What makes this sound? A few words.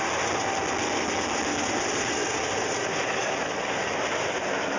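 freight train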